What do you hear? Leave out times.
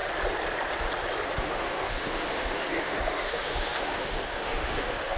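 Shallow river current running over rocks, a steady even rush of water.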